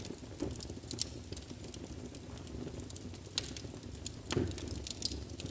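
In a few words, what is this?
crackling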